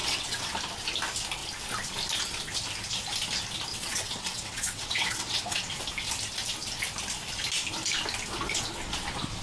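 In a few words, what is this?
dripping water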